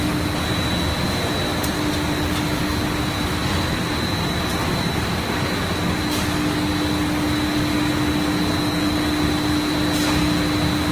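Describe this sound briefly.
JWELL twin-screw PET sheet extrusion line running: a steady machine drone with a constant low hum and a thin high whine.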